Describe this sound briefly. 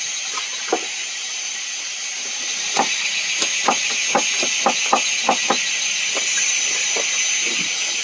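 A steady high chirring of insects.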